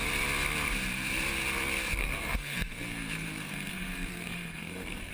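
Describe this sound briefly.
Dirt bike engine running under load, its pitch rising and falling again and again as the throttle is worked along a bumpy trail.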